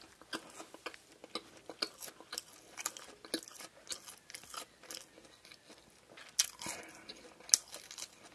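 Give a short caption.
Close-miked biting and chewing of a fried shrimp burger with two breaded square shrimp patties: many crisp crunches and wet chewing sounds.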